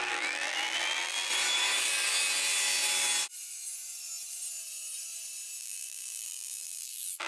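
Circular saw starting up with a rising whine and cutting forward through Formica laminate on birch plywood. About three and a half seconds in, the sound abruptly turns thin and quieter as the footage is sped up, and the full saw noise returns near the end.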